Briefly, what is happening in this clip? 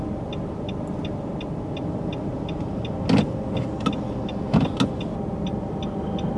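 Sounds from inside a vehicle driving in a snowstorm.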